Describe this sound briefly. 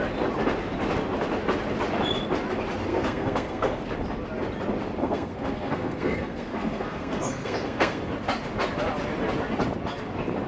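Excursion train rolling along the track, heard from an open-air car: a steady rumble with a dense clatter of wheels over the rails, and a few brief high chirps.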